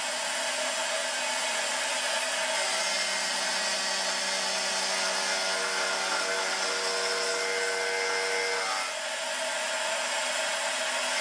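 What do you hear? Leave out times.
CNC router spindle driving an end mill through aluminum as it cuts slots: a steady whine over cutting noise.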